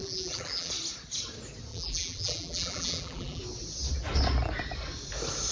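Small birds chirping in short, scattered calls, with a brief low rumble about four seconds in.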